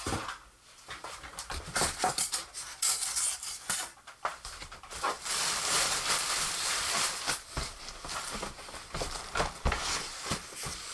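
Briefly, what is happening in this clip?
Packaging being handled inside a cardboard box: polystyrene and cardboard pieces knocking and bumping.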